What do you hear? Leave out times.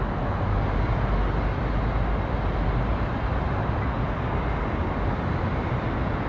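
Steady city ambience dominated by a continuous low rumble: a police helicopter circling overhead, mixed with traffic noise.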